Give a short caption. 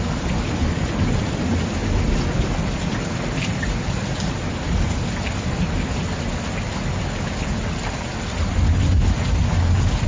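Steady rain falling, with two low rumbles of thunder.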